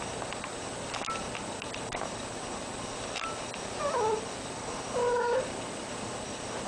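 A few sharp clicks, then a female cat in heat gives two short calls about three and a half and four and a half seconds in, the first falling in pitch, the second held steady: the calling of a cat in heat.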